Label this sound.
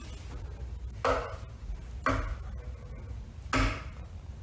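knock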